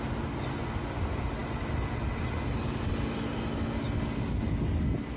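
Trane air conditioner running, a steady hum from the compressor and condenser fan with a rumbling whoosh of moving air. It gets quieter near the end.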